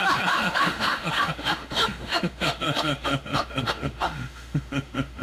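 Several men laughing: a loud burst of laughter that trails off into scattered chuckles.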